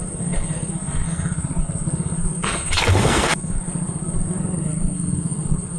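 A short splash of something moving in the water, a little past halfway, which the listener suspects may be an otter. Insects keep up a steady high drone behind it.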